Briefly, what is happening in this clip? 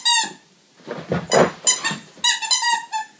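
Rubber squeaky toy being chewed by a wheaten terrier puppy, giving rapid runs of short high squeaks broken by a few brief pauses.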